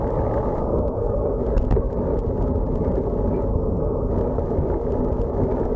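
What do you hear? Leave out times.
Road bike rolling along the road, heard through a bike-mounted camera: a steady rush of tyre, road and wind noise, with a few sharp knocks from bumps.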